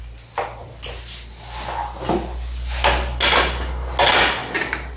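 Handling noises from unboxing and assembling a Husqvarna 130 chainsaw: a string of short knocks, clicks and scrapes of plastic and metal parts, the loudest two just past the middle, over a steady low hum.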